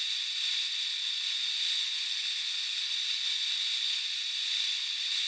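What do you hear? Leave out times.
Metal lathe running while a small part in its chuck is hand-finished with a strip of abrasive held against it. The result is a steady hiss with a high whine that does not change.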